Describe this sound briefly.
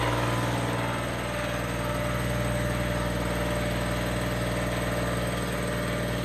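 CNC milling machine's cutter milling a ring of S-NiCr35-3 chrome-nickel cast iron hardened to 60 HRC: a loud, steady machining drone of spindle and cutting.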